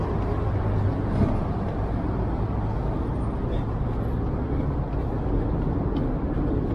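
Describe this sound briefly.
City road traffic, a steady rumble and hiss.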